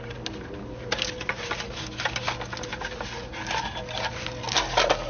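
Plastic clicks and paper rustling as a vending machine bill acceptor's cash box is opened and a stack of dollar bills is pulled out, the handling busier from about half a second in and loudest near the end. A steady electrical hum runs underneath.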